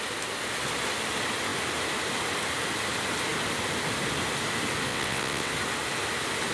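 Heavy downpour: dense, steady rain hiss with no letup.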